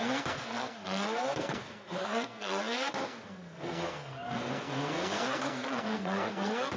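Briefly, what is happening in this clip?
Drift car engine revving hard and dropping back over and over.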